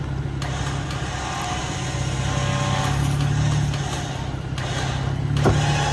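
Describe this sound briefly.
Electric winch whining as it pulls a Ford Bronco Sport straight up out of a rocky rut, over the steady hum of an idling engine.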